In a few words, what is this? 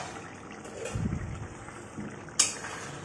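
spatula stirring pot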